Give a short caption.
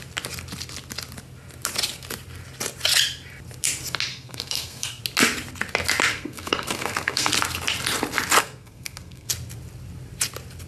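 Plastic-and-foil slime pouch crinkling and rustling as it is handled and squeezed, in irregular bursts with short pauses between.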